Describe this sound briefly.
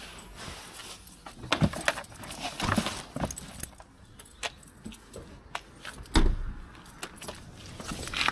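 A bunch of car keys jangling and clinking, mixed with footsteps and handling knocks, and two heavy thumps.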